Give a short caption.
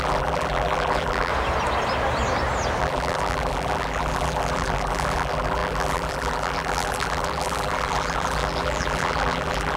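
Steady outdoor rushing noise, like wind on the microphone, with a low rumble underneath and faint short high chirps now and then.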